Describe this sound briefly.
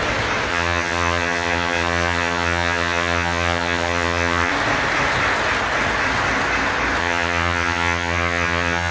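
Model steam locomotive and its freight cars running on three-rail track.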